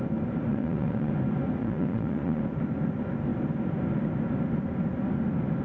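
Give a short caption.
Steady cabin noise of a Boeing 777-300ER in cruise: a constant low drone of its GE90 engines and airflow past the fuselage, heard inside the cabin, with faint steady tones above it.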